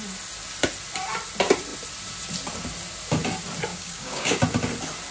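Wooden spatula stirring and scraping through an onion and spice masala frying in oil in a nonstick kadai, over a low sizzle, with a few sharp knocks of the spatula against the pan.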